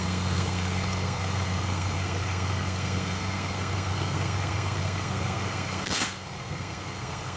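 A single sharp snap about six seconds in, the shot of a fish-hunting spear, over a steady low hum.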